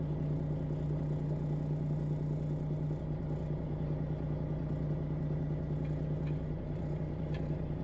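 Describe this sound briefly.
Semi truck's diesel engine running steadily at low speed while maneuvering.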